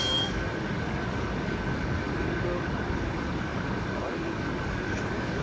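Steady whirring hum of the electric blower fans that keep inflatable Christmas decorations inflated, with a faint high whine held throughout.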